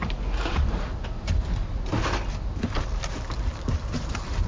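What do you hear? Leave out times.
Irregular knocks, thuds and clatter as boat panels and debris are pulled out and moved about.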